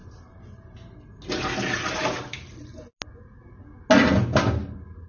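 Water swishing in a large aluminium stockpot, then the pot's aluminium lid set down on it with a loud clatter about three and a half seconds in. Near the end comes a loud burst of TV-static hiss from a glitch transition.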